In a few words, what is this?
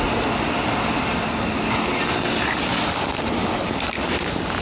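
handling noise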